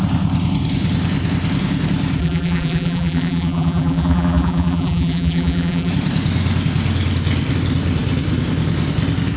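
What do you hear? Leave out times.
A 2003 Harley-Davidson Fat Boy's Twin Cam 88B V-twin idling steadily.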